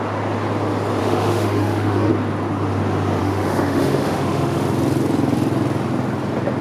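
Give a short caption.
Steady road traffic: vehicle engines and tyres running, with horns sounding now and then.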